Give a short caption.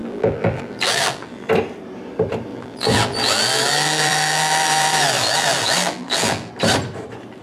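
Cordless drill driving a screw into an oven door's hinge bracket.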